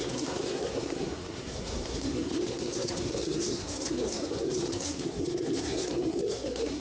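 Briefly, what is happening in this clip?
A large flock of domestic pigeons cooing continuously, many voices overlapping, with frequent short clicks and wing flutters among them.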